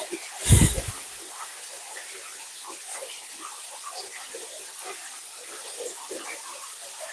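Water splashing and sloshing in short irregular bursts, with one heavy thump about a second in.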